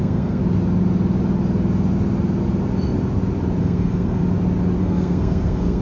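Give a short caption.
Tangara electric train departing and running, heard from inside the passenger car: the traction motors hum, and the hum steps in pitch as the train gets under way, over the steady rumble of the wheels on the rails.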